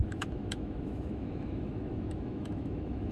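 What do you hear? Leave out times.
Scattered small plastic clicks and snaps as Keychron low-profile optical red switches are pried out of the Keychron K3's hot-swap sockets with a switch puller, over a steady low hum.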